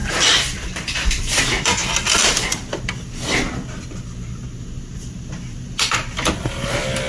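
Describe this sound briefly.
Plastic DVD case being handled and opened and the disc worked off its centre hub: a run of irregular sharp clicks and clacks, with a few louder snaps and some rustling between them.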